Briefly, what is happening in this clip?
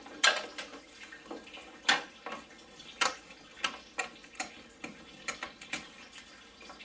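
Irregular clicks, taps and clanks of hand tools and hose clamps as coolant hoses are worked off a VR6 engine.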